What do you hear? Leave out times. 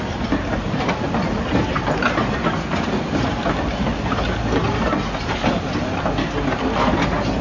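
Steam train running on the line: a steady rumble with many clicks of the wheels over the rail joints.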